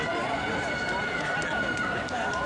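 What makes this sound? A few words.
crowd chatter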